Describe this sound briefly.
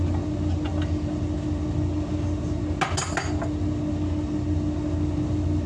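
Steady hum of commercial laundry machinery running.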